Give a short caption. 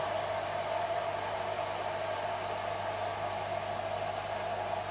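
HF vacuum-tube Tesla coil with a GU-5B tube running at about 10–11 MHz and drawing an RF plasma flame, a steady noise throughout.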